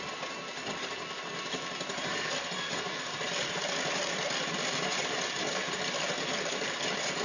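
KitchenAid electric hand mixer running steadily, its beaters whipping egg whites into a loose froth in a glass bowl, with a fast clatter of the beaters against the glass.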